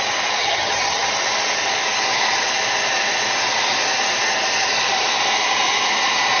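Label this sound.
hair dryer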